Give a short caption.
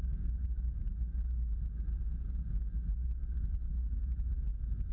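Automatic car wash running over a car: a steady low rumble of the wash machinery and water as the overhead brush passes over the roof.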